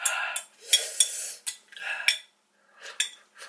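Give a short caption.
Wooden chopsticks tapping and scraping against a white ceramic bowl while eating noodles, a series of short separate clicks and clinks.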